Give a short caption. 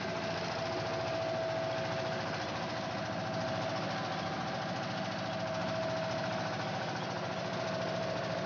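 Inboard engine of a wooden fishing boat running steadily under way, loud and even, with a steady whine that comes and goes over it, and the rush of wind and choppy water around the hull.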